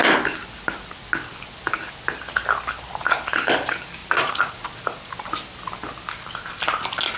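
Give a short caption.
A dog crunching and gnawing pork bones (pig's trotters), with irregular sharp cracks of bone between quieter chewing.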